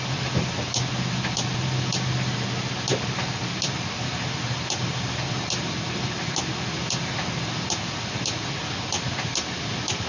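About fifteen faint, sharp computer clicks at uneven spacing of half a second to a second, starting about half a second in, as the on-screen page is moved along. A faint low hum lies under the first half.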